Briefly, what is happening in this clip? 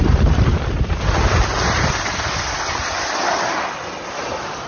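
Wind buffeting the microphone with the hiss of skis sliding over firm snow.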